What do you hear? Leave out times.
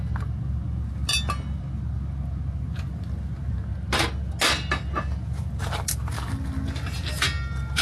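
Cast-iron lid of a small oval Dutch oven lifted off and set down, with sharp metal clanks and knocks on the camp cooking table.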